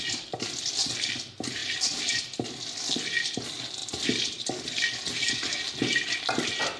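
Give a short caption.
Mixed nuts (cashews, almonds, pistachios, hazelnuts) rattling and scraping in a large metal pan as a wooden spatula stirs them, dry-roasting over a gas flame: a dense, continuous rustle full of small clicks.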